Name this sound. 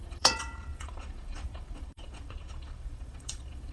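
spoon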